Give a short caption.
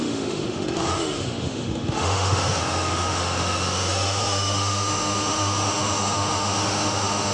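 Petrol pole saw's small two-stroke engine running.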